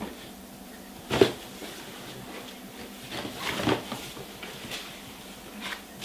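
Cardboard shoebox being handled and opened: scattered light knocks and rustles, the sharpest knock about one and a half seconds in, with the lid lifting and paper rustling near the end.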